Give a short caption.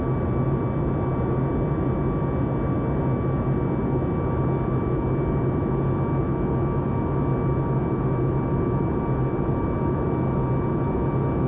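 Steady cabin noise of a Boeing 737 MAX 8 in flight: the rush of jet engines and airflow from its CFM LEAP-1B engines, with a low hum and a thin, even high tone running through it.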